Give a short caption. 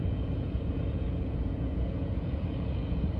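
Steady low engine rumble with a constant hum, unchanging throughout.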